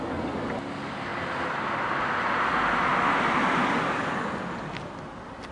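A car passing by on the road, its tyre and engine noise swelling and then fading away over a few seconds.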